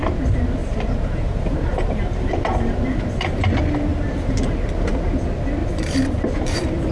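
Light metallic clicks and knocks of hand tools and engine parts being handled in a car's engine bay while an alternator is removed, the loudest about two and a half seconds in. Near the end comes a run of short scraping strokes, about two or three a second.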